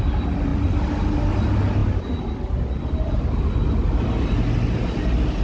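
Steady road traffic noise from trucks, buses and cars moving and idling in the port approach road, a continuous deep rumble with no single standout event.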